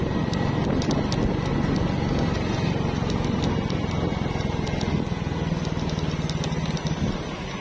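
Motorcycle engine running under way, mixed with road and wind noise, heard from the rider's seat. In the last few seconds a steady low engine note comes through more clearly.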